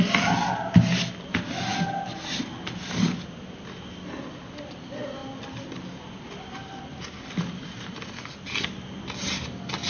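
Sheet of paper rustling and being creased by hand on a tabletop: soft scattered crinkles and taps, most of them in the first few seconds and again near the end. A faint steady high whine runs underneath.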